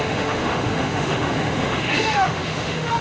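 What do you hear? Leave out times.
Cabin noise of a jet airliner heard from a window seat while it taxis: a steady engine hum and rumble.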